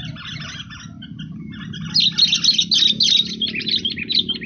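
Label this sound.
bulbul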